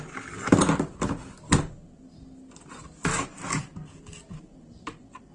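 T-Dagger Naxos T-TGK310 mechanical keyboard handled and set down on a wooden table: irregular knocks and clatter of its case and keys. The sharpest knock comes about one and a half seconds in, with a few lighter clicks near the end.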